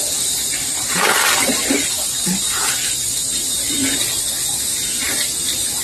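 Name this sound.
watering can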